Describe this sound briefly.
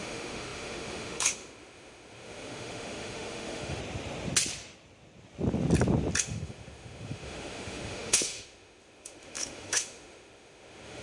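Suppressed shots from an 18-inch Aero Precision .308 rifle with a Dead Air Sandman Ti suppressor, firing Cor-Bon 185-grain subsonic rounds.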